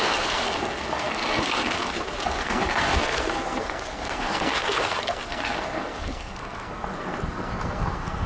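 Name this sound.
waves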